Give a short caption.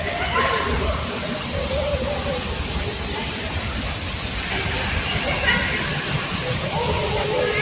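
Outdoor ambience: a small bird chirping over and over in short high notes, with faint distant voices.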